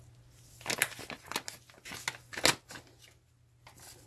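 Packaging crinkling and clicking as it is handled, in a quick run of short sharp rustles with a brief pause about three seconds in, over a faint steady hum.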